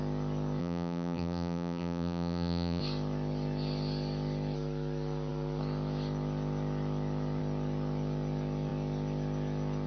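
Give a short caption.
Steady electrical mains hum with a buzzy row of overtones.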